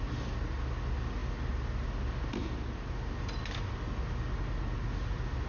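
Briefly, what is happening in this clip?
Steady low hum and rush of workshop background noise.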